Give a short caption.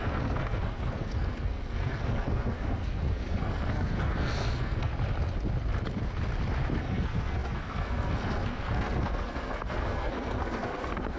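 Wind buffeting the microphone: a steady rushing rumble, heaviest in the low end and wavering in level.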